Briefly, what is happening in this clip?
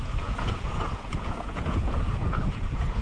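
Wind buffeting the on-bike camera's microphone and the rumble of a mountain bike's tyres over a leaf-covered dirt trail at speed, with scattered knocks from the bike over rough ground.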